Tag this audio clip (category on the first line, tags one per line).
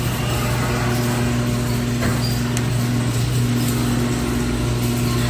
Sound effects > Other mechanisms, engines, machines
door
garage
house
overhead
shutters
warehouse